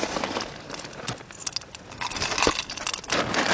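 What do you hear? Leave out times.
Plastic food packaging crinkling and rustling as it is handled and opened.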